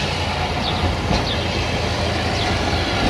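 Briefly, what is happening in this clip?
Engine of a Marub UAM215 self-propelled rail vehicle running as it approaches slowly along the track, a low drone growing steadily louder.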